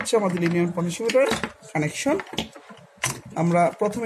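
A man talking in Bengali, with a few sharp clicks from wires and test leads being handled.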